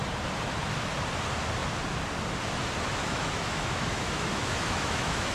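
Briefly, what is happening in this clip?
Waterfall rushing with a steady, even roar of falling water.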